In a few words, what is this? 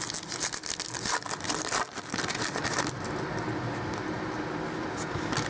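foil wrapper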